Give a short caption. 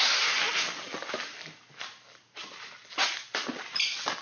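A long latex twisting balloon being blown up by mouth.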